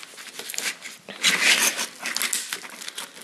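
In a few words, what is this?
packaging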